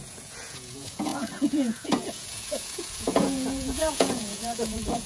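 Pork chops sizzling on the grate of a charcoal grill, a steady hiss with a few sharp clicks of metal tongs. Snatches of a voice come through twice.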